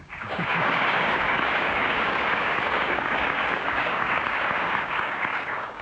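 Studio audience applauding with a little laughter, swelling up within the first half-second and dying away near the end.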